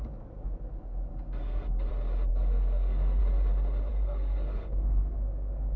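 Low steady rumble of a car's engine and tyres heard from inside the cabin while driving. A hiss starts about one and a half seconds in and stops near five seconds.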